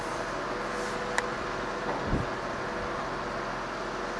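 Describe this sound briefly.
Heavy site machinery at a crane lift, its engines giving a steady drone with a few fixed tones.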